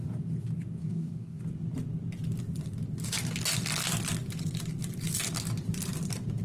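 A foil trading-card pack crinkled and torn open by hand. A few light clicks come first, then dense crinkling from about three seconds in to near the end.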